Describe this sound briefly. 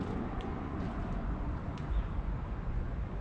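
Wind rumbling on the microphone outdoors.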